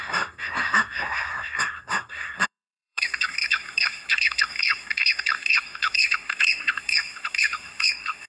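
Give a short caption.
A run of separate animal sounds.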